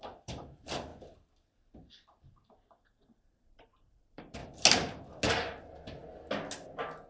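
Table football in play: sharp knocks of the hard ball against the players and table walls, and rods clacking. The loudest knocks come about five seconds in, as a shot goes into the goal.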